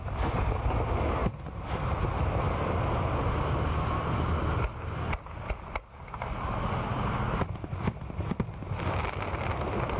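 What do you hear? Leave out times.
Aerial fireworks shells going off, with a few sharp bangs standing out over a steady, loud rumbling background noise.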